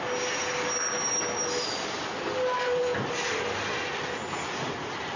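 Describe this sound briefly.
Heavy semi-trailer truck crawling through a tight hairpin turn: a squeal from the trailer's running gear, on and off, with several short hisses of the air brakes.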